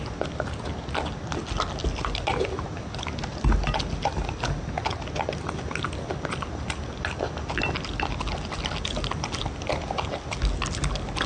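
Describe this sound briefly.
A dog crunching and chewing beef dry kibble mixed with pieces of sweet potato and bell pepper, close to the microphone: a steady run of irregular crunches and clicks.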